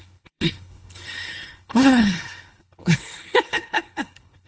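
Women's wordless reactions to a question: a breathy sigh, a drawn-out 'ooh' that rises and falls in pitch, then a few short laughs.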